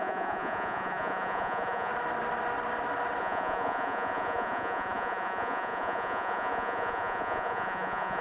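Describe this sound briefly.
Okuma LS-540 gear-head engine lathe running at its top spindle speed: a steady gearbox whine from the headstock with the chuck spinning.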